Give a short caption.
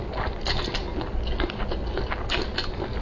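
Close-miked eating: wet chewing and slurping of mouthfuls of cold shredded-kelp salad with rice, with wooden chopsticks clicking and scraping against the rice bowl.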